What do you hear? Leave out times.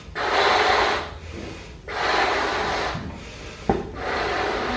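A person blowing up a latex balloon by mouth.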